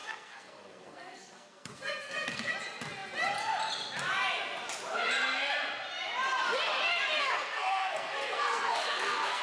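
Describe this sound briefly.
Basketball bouncing on a hardwood gym floor during play, amid shouting and talking from players and spectators that echoes in the large hall.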